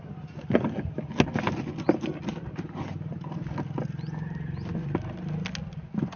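Handling noise from plastic pixel LED bulbs on their wires being pushed into and knocked against a cardboard board: a handful of sharp, scattered clicks and taps. Under it runs a steady low hum.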